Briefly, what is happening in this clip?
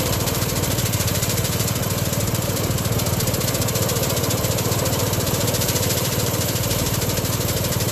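Small rice thresher running steadily while bundles of harvested rice stalks are fed into its drum: a continuous machine drone with a low hum and a dense hiss over it.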